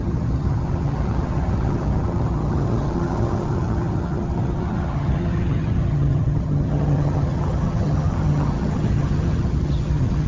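Steady low rumble of wind on the microphone with street traffic noise, from a car stopped at a red light.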